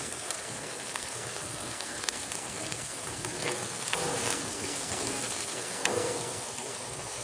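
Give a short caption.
Ribeye steaks sizzling as they sear over the direct flame of a gas grill: a steady hiss, with a few light clicks of the metal tongs against the grate as the steaks are moved.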